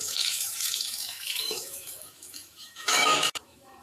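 Besan-coated egg chops deep-frying in hot oil in a steel kadhai, sizzling, while a metal slotted spatula clinks and scrapes against the pan as they are lifted out. About three seconds in comes a short, louder burst, and then the sound cuts off abruptly.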